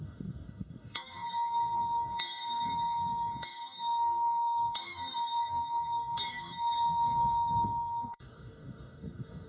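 Old cast-iron bell rung five times, about one strike every second and a quarter, each strike ringing on into the next as one steady, bright tone with higher overtones. The ringing cuts off suddenly near the end.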